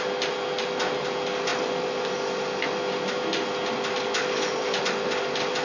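Whiteboard marker writing on a whiteboard: a run of light, irregular ticks as the pen tip taps and strokes across the board, over a steady hum.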